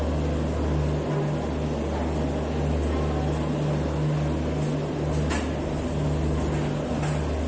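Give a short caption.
Steady low rumbling drone of the diesel generator in an Indian express train's power car, heard from inside a coach of the moving train.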